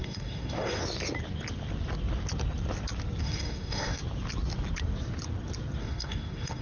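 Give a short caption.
Close-miked chewing and biting of boiled pig's cheek meat.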